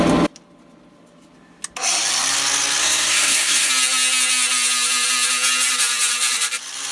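Cordless Makita angle grinder with a sanding disc working the bare steel van floor, cleaning it back to metal around the rust holes ready for welding. A brief scraping sound cuts off about half a second in. After a short silence the grinder spins up and runs with a steady whine and the hiss of the disc for about five seconds.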